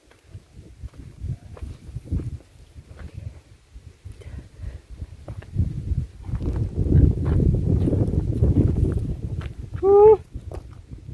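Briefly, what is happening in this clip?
Irregular thuds and scrapes of a hoe chopping into hard, dry earth.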